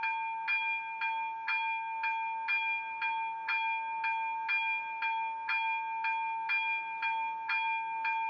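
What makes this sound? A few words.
crossing bell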